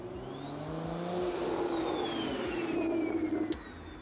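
Toyota A90 Supra's turbocharged B58 inline-six, fitted with a DocRace big turbo, accelerating past with a high turbo whine that rises for about a second and a half and then falls away. The engine grows louder until a sharp click about three and a half seconds in, after which it drops off.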